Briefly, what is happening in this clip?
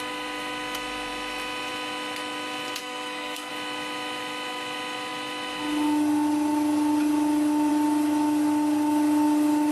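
Hydraulic press pump motor running with a steady whining hum.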